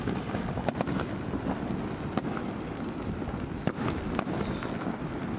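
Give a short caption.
Fireworks display.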